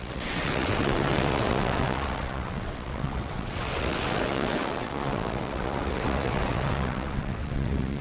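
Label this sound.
ocean waves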